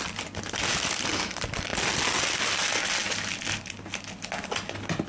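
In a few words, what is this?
plastic wrap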